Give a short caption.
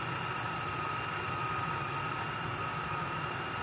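Supercharged Chevrolet Monte Carlo engine idling steadily under an open hood, a steady high whine over the low running rumble.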